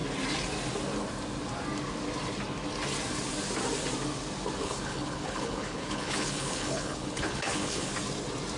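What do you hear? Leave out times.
Red meat and ground spices sizzling in hot oil in a pressure cooker pot while a silicone spatula stirs them.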